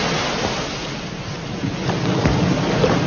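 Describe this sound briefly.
Waves breaking on a sandy shore.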